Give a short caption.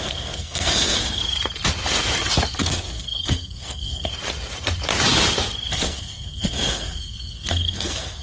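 A digging tool chopping into soil and roots to dig out banana suckers.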